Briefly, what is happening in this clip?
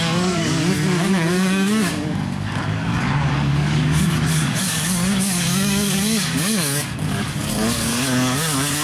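Enduro dirt-bike engines revving, their pitch rising and falling over and over as the bikes are ridden on the course.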